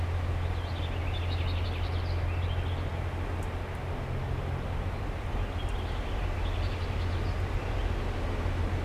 Columbia Gorge train and wind noise
a windy day in the gorge makes the passing trains blend in
Skamania, Washington, United States of America